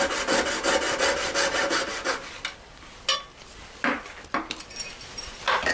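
Jeweller's saw blade cutting through the join of a silver ring shank against a wooden bench peg, in quick, even strokes that stop about two seconds in. The ends are being sawn through together so they close up tight for soldering. A few light clicks follow.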